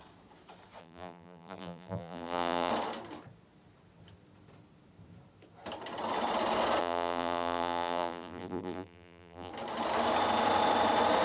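Bernina electric sewing machine stitching a patchwork seam: a short burst about two seconds in, then two longer runs of steady stitching, with small clicks between the runs.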